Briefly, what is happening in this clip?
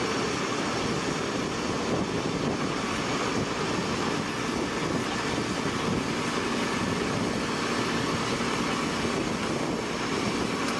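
Truck-mounted tree spade's engine and hydraulics running steadily as its blades dig in around a palm.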